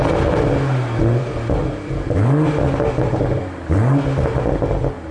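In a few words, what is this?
car exhaust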